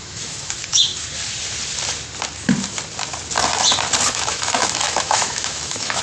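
Dry cement chunks crumbled by hand: crunching and cracking as the blocks break apart, with a sharp knock about two and a half seconds in, then a busy stretch of gritty crumbling and trickling powder.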